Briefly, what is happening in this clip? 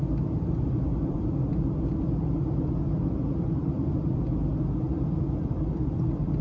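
Steady cabin noise of a Boeing 737-700 in flight, heard inside the cabin: the CFM56-7B turbofan's drone mixed with rushing airflow, low-pitched and unchanging throughout.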